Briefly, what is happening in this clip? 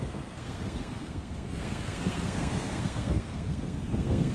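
Small lake waves breaking and washing up onto a sandy beach in a steady rushing wash, with wind buffeting the microphone in low rumbling gusts.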